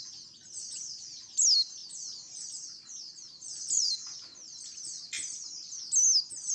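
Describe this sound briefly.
White-eyes (pleci) chirping: a dense, unbroken chatter of quick, high, down-slurred chirps, a female white-eye calling over the sound of a flock.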